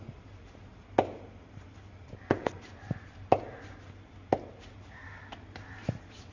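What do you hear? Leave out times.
Hands working soft naan dough into balls over a ceramic plate: quiet handling with scattered sharp taps and knocks against the plate.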